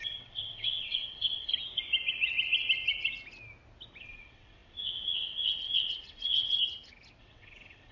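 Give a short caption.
Songbirds singing steadily: short phrases of clear whistled notes alternating with rapid high trills, with brief pauses between phrases.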